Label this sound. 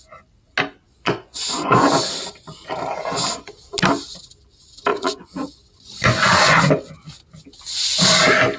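scissors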